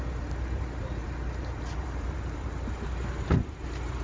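A car's rear passenger door slammed shut: one loud thump about three and a half seconds in, over a steady low background rumble.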